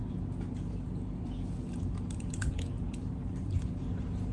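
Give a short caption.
Boiled crab legs cracking and snapping as the shells are broken open by hand, with scattered sharp shell cracks, wet squishing and chewing close to the microphone. A steady low hum runs underneath.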